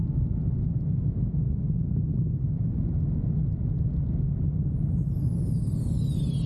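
Steady low rumble of a motorcycle riding at highway speed, engine, wind and road noise blended together. Near the end a falling sweep of high tones comes in over it.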